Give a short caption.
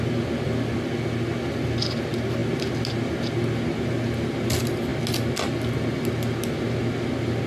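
Light clicks and taps of wooden craft sticks being handled and set down on a tabletop, a few at a time.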